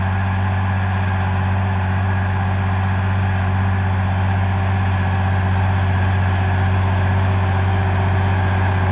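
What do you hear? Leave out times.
Tractor diesel engine running under load as it pulls a disc harrow through a field.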